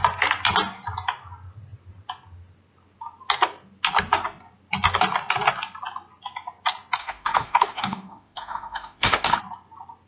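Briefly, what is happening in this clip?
Computer keyboard typing: irregular runs of quick keystrokes with short pauses between them.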